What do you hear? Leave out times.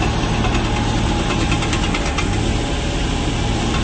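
Tugboat's diesel engine running steadily, a continuous low hum.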